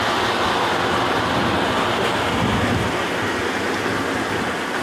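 Heavy-haulage truck with a long multi-axle trailer rolling slowly past: a steady rush of tyre and running noise that fades slightly toward the end.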